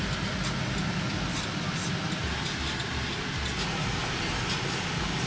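Steady road and engine noise of a moving car, heard from inside the cabin as a low, even rumble.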